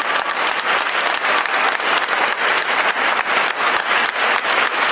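Concert audience applauding: dense, steady clapping from a full hall.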